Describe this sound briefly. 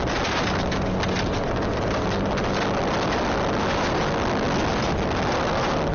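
A Volvo rally car's engine pulling hard, heard from inside the cabin under loud gravel and wind noise.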